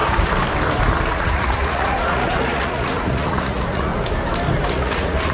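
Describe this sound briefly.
Arena crowd hubbub: many voices blending into a steady murmur, with scattered hand claps.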